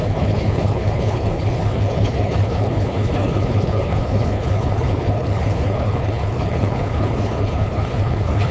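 EMD GP9 diesel-electric locomotive's two-stroke V16 567 engine running at low throttle as the locomotive rolls slowly past, a steady deep throb.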